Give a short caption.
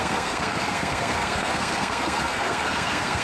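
A motorcycle running at cruising speed, with a steady rush of wind and road noise over the engine.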